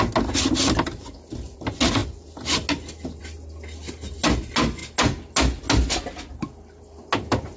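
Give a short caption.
Irregular knocks, taps and clacks of hand work, sometimes in quick runs of several strikes, over a steady low hum.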